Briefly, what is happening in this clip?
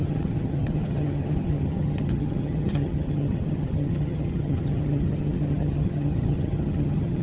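Airbus A320 cabin noise in flight on the descent: a steady loud rumble of engines and airflow, with a thin steady whine running through it.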